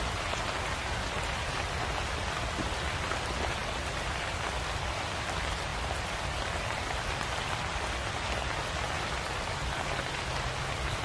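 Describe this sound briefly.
Steady rain: an even hiss with faint scattered ticks of individual drops, unchanging throughout.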